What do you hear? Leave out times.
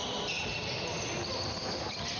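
Indoor basketball game: a ball bouncing on the wooden court amid players' and spectators' shouting, echoing in the gym.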